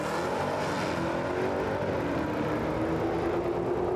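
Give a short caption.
Dodge Challenger's V8 rumbling steadily at the drag-strip starting line.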